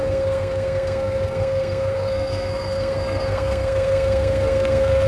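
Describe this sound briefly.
Engine idling.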